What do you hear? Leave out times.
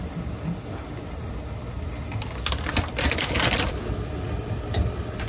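Skewered fish cakes deep-frying in a small pot of hot oil on a gas burner: a steady low bubbling with three bursts of rapid crackling clicks.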